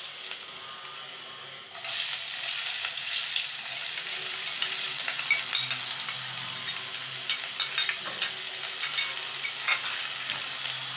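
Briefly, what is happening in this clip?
Chopped onions sizzling and frying in hot oil in a nonstick pan, stirred with a spatula that clicks and scrapes against the pan.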